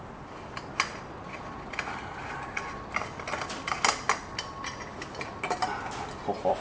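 Irregular light metallic clinks and taps of metal parts as the last bolt comes out and the intake manifold of a Franklin 165 aircraft engine is worked loose by hand.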